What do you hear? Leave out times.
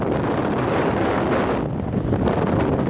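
Steady wind rush buffeting the microphone on the bow of a small boat under way.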